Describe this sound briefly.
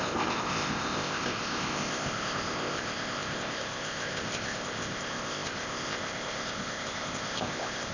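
Steady rush of water gushing into a pond from an underwater inflow.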